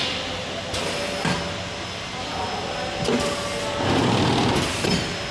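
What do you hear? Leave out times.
Automatic cup-mask production line running.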